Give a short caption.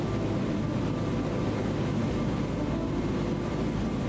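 Steady low cabin rumble inside a Boeing 777-300 as it taxis slowly, engines at idle.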